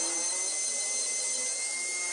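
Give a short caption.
Handheld rotary tool with a small carving bit cutting a tyre-tread pattern into a wooden wheel.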